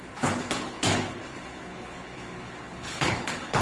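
Gloved boxing punches landing in quick combinations: three smacks about half a second to a second in, then three more near the end, over a faint steady hum.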